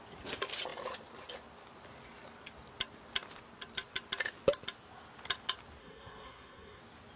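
PVC pipe fittings and a can of PVC primer being handled: a rustling scrape about half a second in as the can is opened, then a quick run of sharp, light plastic clicks and taps.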